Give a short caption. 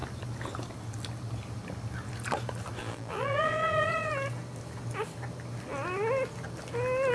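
Dog whimpering.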